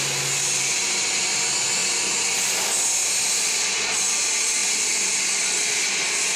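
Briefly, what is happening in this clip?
Paper-pulp egg tray forming line running: a loud, steady hiss over the hum of its motors and pumps, with no break.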